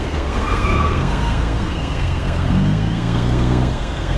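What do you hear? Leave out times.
Chao Phraya Express Boat's diesel engine running with a steady low drone, a faint wavering high whine above it.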